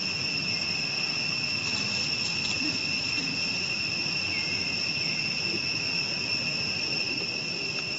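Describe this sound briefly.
Steady high-pitched insect drone, one unbroken tone with overtones.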